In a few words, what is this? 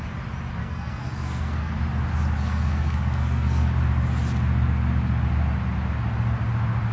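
vehicle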